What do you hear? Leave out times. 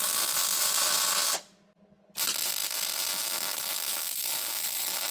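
MIG welder arc crackling as beads are laid, joining a steel truss to a Dana 60 axle housing.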